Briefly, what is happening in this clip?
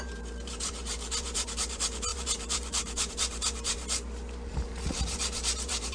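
Fresh ginger root being grated on a small metal hand grater: a steady run of quick rasping strokes, broken by a few short pauses.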